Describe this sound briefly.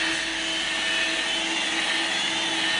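Electric rotary polisher with a foam pad buffing car body paint, its motor giving a steady whine with a few fixed tones, while the freshly resprayed panel is polished.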